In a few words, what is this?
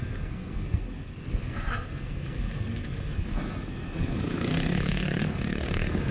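dirt bike engine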